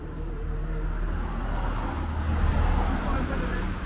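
A car passing on the street: tyre noise and a low engine rumble swell to a peak about two and a half seconds in, then ease off.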